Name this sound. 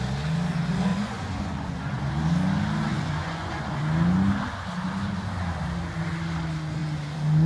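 car engine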